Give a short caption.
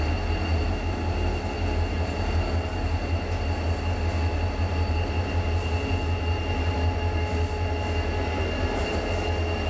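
Two Clyde-built EMD C-class diesel-electric locomotives hauling a passenger train, running slowly into the platform with a deep, pulsing engine rumble that gets louder as they draw near. A steady high-pitched squeal from the train rings over the engine noise.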